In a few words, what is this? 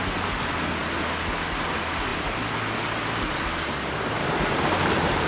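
stream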